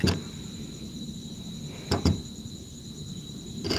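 A few light clicks and knocks as an aluminium heatsink carrying an amplifier circuit board is handled and turned over: one near the start, a quick pair about two seconds in, and a short cluster near the end, over a steady high-pitched background tone.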